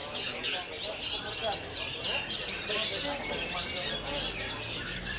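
A dense chorus of caged long-tailed shrikes (cendet) singing at once, many quick overlapping chirps and whistled phrases with no pause, over a murmur of crowd voices.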